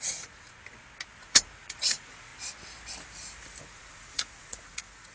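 A seatbelt latch plate and buckle being fumbled by small hands: scattered clicks and light rattles, the sharpest click about one and a half seconds in, then a louder short scuffle near the end.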